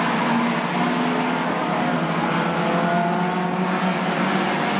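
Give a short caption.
A pack of four-cylinder Slinger Bees stock cars racing, several engines running at once with overlapping pitches that rise and fall as the cars pass and go through the turns.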